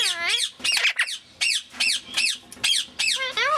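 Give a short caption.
Grey Indian ringneck parakeet chattering: rapid spells of warbling, whistled calls and squawks that slide up and down in pitch.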